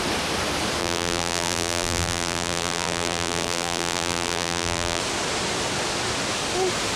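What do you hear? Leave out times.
Cusarare Waterfall and its stream running over boulders, a steady, dense rush of water without a break.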